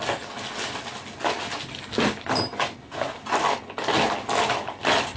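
Irregular rustling and knocks as plastic-bagged bike parts and packaging are handled, with a sharper knock near the end.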